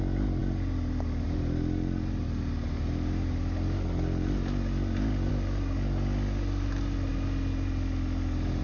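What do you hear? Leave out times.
BMW GS adventure bike's boxer-twin engine running under changing throttle on a rough dirt track, its pitch rising and falling as the rider rolls on and off.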